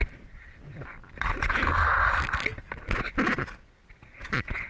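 Handling noise from a wooden beehive frame covered in bees being lifted and turned: irregular knocks and scrapes, with a longer stretch of rustling in the first half.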